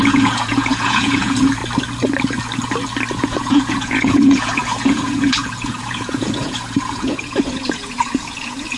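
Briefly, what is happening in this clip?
A pool skimmer net swishing through pool water.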